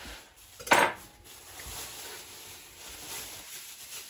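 A single clink of kitchen dishware about a second in, the loudest sound, followed by faint rustling and light knocks of handling.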